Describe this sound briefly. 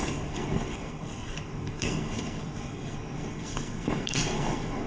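Raw potato being cut with a small handmade aluminium cutter: faint, scattered cutting and scraping sounds with a few sharp clicks of the tool.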